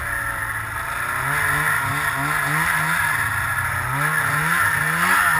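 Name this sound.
snowmobile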